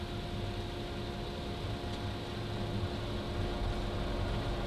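Boeing 757 cockpit during the takeoff roll: steady engine and airflow noise with a constant hum, and a low rumble from the runway that grows slightly toward the end.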